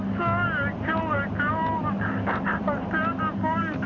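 A man speaking over a telephone line in a high, wavering, whining voice, with a steady low hum underneath.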